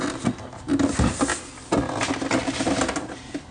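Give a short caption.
Handling noise from a turntable being turned over and worked on.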